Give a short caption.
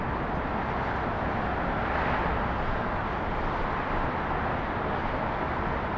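Jet engines of a taxiing Airbus A320neo airliner at low thrust, heard as a steady rushing noise with small swells.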